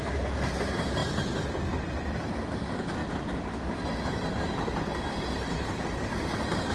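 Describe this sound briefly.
Freight cars of a CN freight train rolling steadily past on steel wheels, with the continuous clatter of wheels over the rails.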